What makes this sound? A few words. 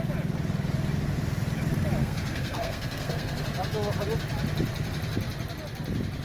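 motorcycle engine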